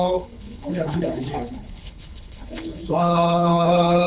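Mantra chanting by a man's voice in long, steady held notes: one note ends just after the start, a softer phrase follows about a second in, and another long note begins about three seconds in.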